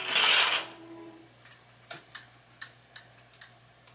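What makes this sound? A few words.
window blinds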